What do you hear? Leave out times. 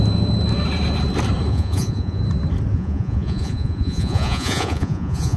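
Scale RC rock crawler with a brushed motor driving over rough ground.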